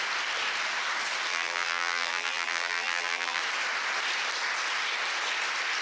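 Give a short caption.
Audience applause, steady and sustained without a break.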